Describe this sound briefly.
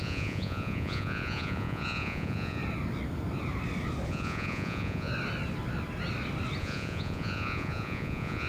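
A crowd of crows cawing over and over, their calls overlapping continuously, over a steady low city rumble.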